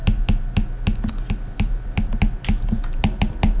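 Stylus tapping and clicking on a tablet screen while handwriting an equation: a quick, irregular run of light plastic taps, several a second.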